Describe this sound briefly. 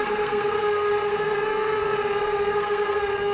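QAV250 quadcopter's brushless motors and propellers whining steadily in flight, heard close up from its onboard camera, the pitch wavering slightly with throttle.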